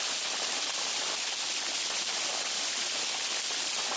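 Heavy rain falling steadily: a dense, even hiss, mostly high, with the fine ticks of single drops scattered through it.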